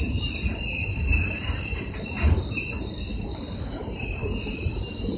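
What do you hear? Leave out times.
Indian Railways passenger coaches rolling past, their wheels squealing in several high, wavering tones over a low rumble.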